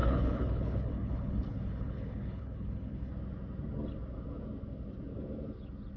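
A motor vehicle passing close by, loudest at the start, then its engine and tyre noise fading steadily as it drives away, leaving a low rumble.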